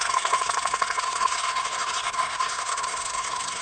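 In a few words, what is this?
sandpaper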